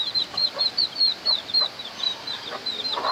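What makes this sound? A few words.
chicks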